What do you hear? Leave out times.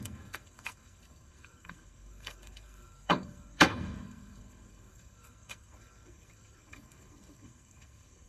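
Scattered metal clanks and knocks as the Detroit Diesel 6-71 engine, sitting on a jack, is raised and shifted into line in the bus's engine bay.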